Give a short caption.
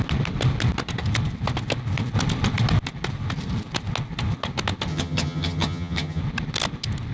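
Pneumatic staple gun firing staples into a wooden frame in quick irregular runs with short pauses, fastening wire mesh. Under it runs the steady low hum of a generator.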